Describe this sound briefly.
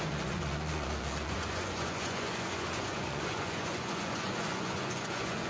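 Coco jam (coconut milk and sugar) boiling hard in a wok on a gas stove, bubbling and popping as a metal ladle stirs it, over a steady rushing noise.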